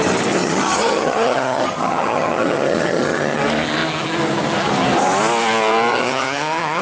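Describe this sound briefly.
Grasstrack race motorcycles running hard, engine pitch climbing and falling in quick waves as the throttle is opened and closed.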